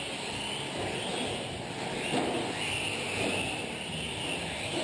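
Several electric 4WD short-course RC trucks racing on a clay track: their brushless motors whine, the pitch rising and falling as the drivers throttle through the corners, over the steady rumble of tyres on the dirt.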